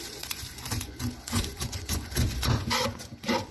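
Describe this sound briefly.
Kitchen knife slicing down through a pineapple's tough rind in irregular cutting strokes, each a crisp scraping crunch, with quieter stretches between bouts.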